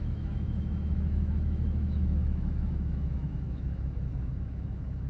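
Fishing boat's engine running steadily, a low drone that eases slightly about halfway through.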